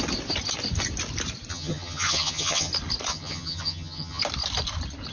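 Close-up mouth sounds of a person eating fish by hand: irregular lip smacks and chewing clicks as the flesh is picked off and bitten.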